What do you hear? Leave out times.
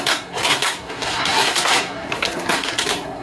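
Plastic snack packets crinkling and crackling as they are handled and set down on a stack of cardboard snack boxes, in short, irregular crackles.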